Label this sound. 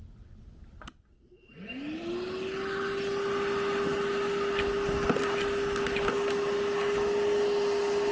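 shop vacuum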